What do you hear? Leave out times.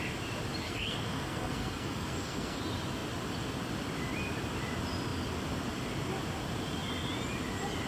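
Small birds giving short chirps here and there over a steady background noise.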